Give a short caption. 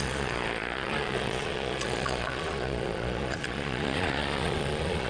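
Motorcycle ride on a town road: a motorcycle engine running under wind and road noise on a mounted camera, with other traffic.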